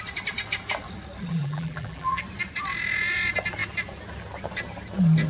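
Birds calling: a quick run of clicking, chattering notes at the start and a harsher, higher call about three seconds in. Two short low falling sounds come at about a second and a half and near the end, the second the loudest.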